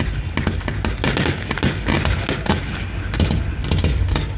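Professional fireworks display going off: an irregular string of sharp bangs and cracks, several a second, from aerial shells bursting and fans of comets firing.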